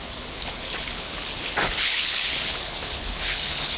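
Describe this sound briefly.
Water being sprayed onto dry grapevine and the ground.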